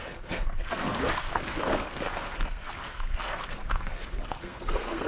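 Cast net being hauled back through shallow muddy water by its hand line, with irregular light splashing, swishing and dripping from the wet net and rope.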